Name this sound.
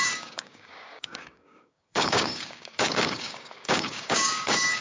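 rifle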